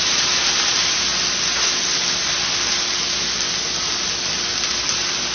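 Okra frying in a little oil on an electric griddle, a steady, even sizzle as the last pieces finish browning.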